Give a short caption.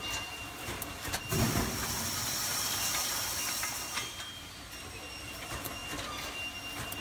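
Automatic welded wire mesh machine running, its resistance-welding beam working in a rapid, continuous train of clicks and knocks as the mesh is welded and fed forward.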